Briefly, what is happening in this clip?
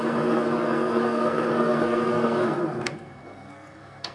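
Milling machine spindle running at slow speed, driving a tap dry into a brake caliper's stripped hole to cut a new thread: a steady hum with scattered ticks of cutting.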